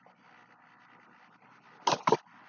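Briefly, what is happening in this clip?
Two quick pairs of short, sharp taps.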